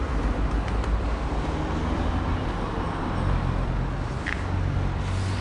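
City street traffic: a steady hum of cars and engines running along the road.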